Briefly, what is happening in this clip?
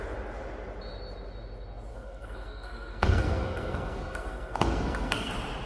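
Table tennis ball strikes on bat and table.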